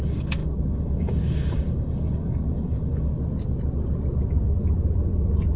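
Low steady engine rumble heard from inside a car, with faint soft clicks of chewing.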